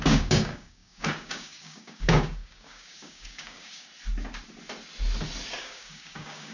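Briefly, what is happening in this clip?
Juggling balls thudding.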